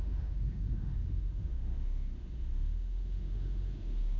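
Steady low rumble of a car creeping forward at low speed, engine and road noise picked up by a camera mounted on its hood.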